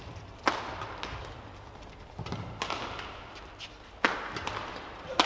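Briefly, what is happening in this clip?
Badminton rally: sharp cracks of rackets striking the shuttlecock, with lighter hits between them.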